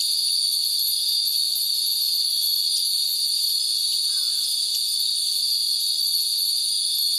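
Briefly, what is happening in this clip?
Summer cicadas buzzing in a dense, steady high drone.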